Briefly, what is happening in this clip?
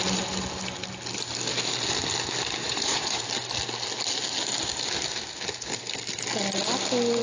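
Plastic courier mailer and the black plastic wrapping inside it being handled and torn open, a crinkling, crackling rustle of plastic throughout.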